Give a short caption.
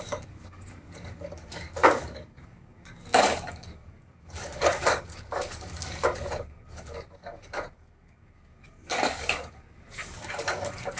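Plumbing fittings and hardware clattering in irregular bursts as they are handled and packed.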